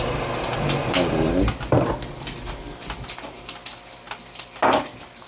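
Kitchen faucet running water into a glass mason jar of wheat berries, shut off about two seconds in. Then small handling clicks and one sharp knock near the end.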